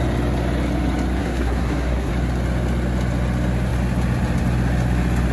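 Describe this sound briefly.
Vermeer BC1000XL wood chipper's diesel engine idling steadily, with a deep, even rumble.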